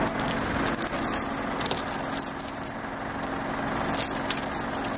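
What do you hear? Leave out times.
Timber truck's diesel engine idling steadily.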